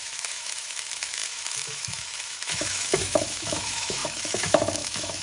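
Vegetables sizzling in a hot frying pan as cooked rice is tipped in. From about three seconds in, a spatula stirs the rice and vegetables, with a quick run of scrapes and knocks against the pan.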